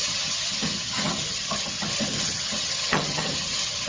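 Chopped okra frying in coconut oil in a nonstick pan, with a steady soft sizzle and several short scraping strokes of a spatula stirring it.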